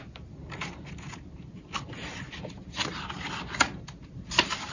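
Soft rustling of paper and a few light clicks as a picture-book page is handled and turned, the rustle loudest near the end.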